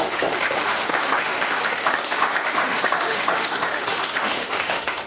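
Audience applauding: dense clapping that starts right away, holds steady for about five seconds and dies away near the end.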